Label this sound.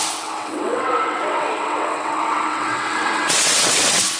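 air jet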